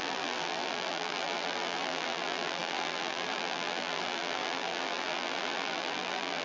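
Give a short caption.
Creek water rushing over a small cascade between boulders: a steady, even rush that does not change.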